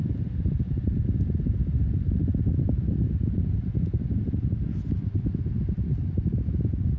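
12-inch five-blade box fan running on speed two, with a steady, uneven low rumble of air blowing close to the microphone.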